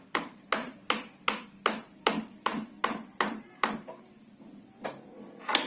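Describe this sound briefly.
A small child hammering a stone against a toy tricycle in pretend repair.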